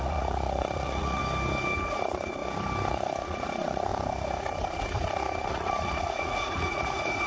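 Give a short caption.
McDonnell Douglas MD-900 Explorer helicopter's twin Pratt & Whitney Canada PW207E turboshafts and rotor at take-off power as it lifts off and climbs away: a steady high turbine whine over the rotor noise.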